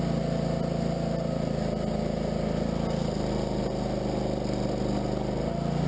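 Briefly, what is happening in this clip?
Barreto tracked stump grinder's gasoline engine running steadily and loudly.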